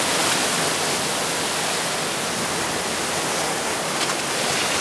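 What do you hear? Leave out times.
Small sea waves washing in over sand and around granite boulders.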